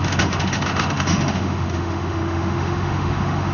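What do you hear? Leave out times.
Diesel engine of a John Deere 9410 articulated tractor running steadily while it tries to pull a loaded dump truck stuck in a soft field.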